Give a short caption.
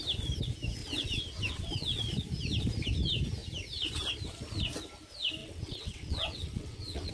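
Chicks peeping.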